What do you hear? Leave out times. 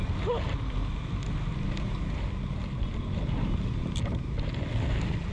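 Small motor scooter engine idling with a steady low drone, with wind rushing on the microphone.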